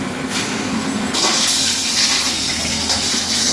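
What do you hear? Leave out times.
Chicken deep-frying in oil in a wok over a gas wok burner: steady burner and kitchen exhaust noise with oil sizzling, and metal utensils clicking against the wok now and then.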